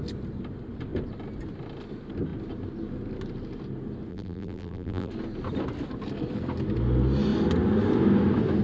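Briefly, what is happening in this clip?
Bus engine running, heard from inside the moving bus, with a steady low drone.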